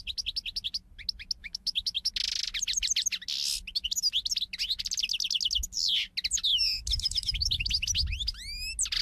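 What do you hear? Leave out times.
European goldfinch singing.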